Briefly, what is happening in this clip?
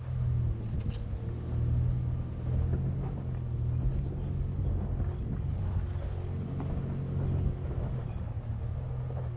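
2019 Chevrolet Colorado ZR2 pickup's engine pulling at low speed up a steep dirt trail, its hum rising and falling slightly in pitch, over tyre noise on gravel and a few short knocks.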